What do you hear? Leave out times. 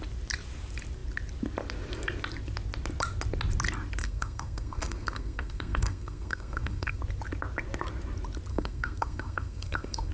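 Unvoiced 'fishbowl' mouthing right at a fur-covered microphone: wet lip smacks and tongue clicks coming thick and fast, with no spoken words, over a faint low hum.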